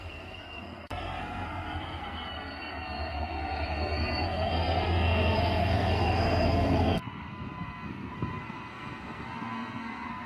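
Locomotive engines running, in three cuts. First a diesel locomotive's deep throb; after a cut about a second in, a General Motors diesel locomotive running with a deep steady rumble and a high whine that wavers in pitch, growing louder. About seven seconds in it cuts to a quieter passing electric locomotive with a steady hum.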